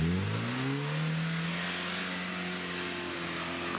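Lada Niva's engine revving up sharply in the first second, then held at high revs under load as its mud tyres spin and churn through the mud.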